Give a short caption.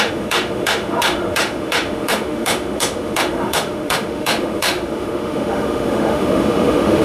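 Hammer striking a red-hot bar of cable Damascus steel on an anvil while forging out a rapier blade.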